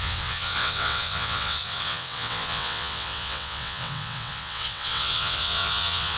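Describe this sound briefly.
Ford 6600 tractors' diesel engines working under load, revving up and down through loud upright exhaust stacks as they push earth with a front blade and drag a disc harrow.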